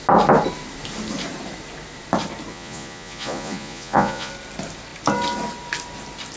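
Wooden spatula stirring cream sauce in a frying pan, knocking against the pan a few times, the loudest pair about half a second in. Some knocks leave a brief metallic ring from the pan.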